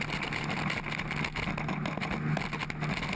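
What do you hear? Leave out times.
Jet ski engine running steadily under load while towing a wakeboarder, its hum holding an even pitch with only slight changes. Over it comes the loud, continuous rush of spray and churning water from the jet wake close by.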